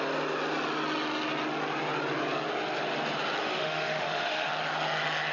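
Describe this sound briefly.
Two loaded semi trucks' diesel engines running at full throttle side by side, pulling heavy trailers uphill in a drag race.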